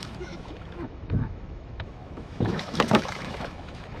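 A hooked smallmouth bass thrashing and splashing at the surface beside a kayak, in short bursts, with the loudest splashes about two and a half seconds in. A steady low rumble runs underneath.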